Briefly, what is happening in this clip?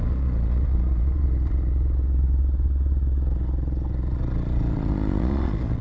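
Single-cylinder engine of a 2023 RPS Hawk-X 250 dual-sport motorcycle running under way with wind noise.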